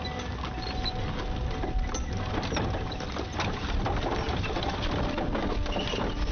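Horses' hooves clopping and wooden horse-drawn wagons rattling as they roll past, with many irregular knocks over a low rumble.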